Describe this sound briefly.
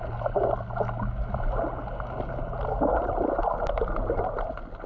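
Seawater sloshing and gurgling, heard muffled around a GoPro camera in the water.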